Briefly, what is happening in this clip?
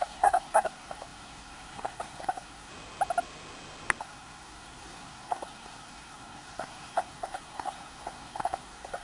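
English Crested guinea pig making short, soft squeaking calls in quick little runs with brief pauses between, repeated over and over while being petted: contented, happy noises.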